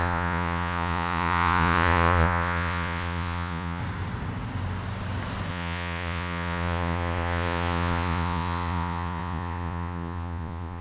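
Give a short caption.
Road traffic.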